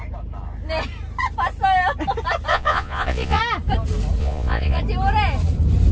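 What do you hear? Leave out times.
Voices talking inside a moving passenger van over the steady low rumble of the van's engine and tyres on the road.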